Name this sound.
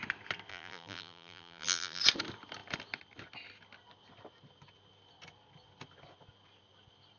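parts handling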